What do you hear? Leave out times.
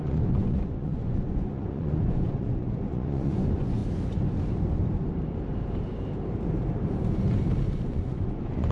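A car driving along: a steady low rumble of engine and tyres on the road.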